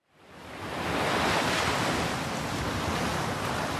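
A steady rushing noise, fading in from silence over the first second and then holding.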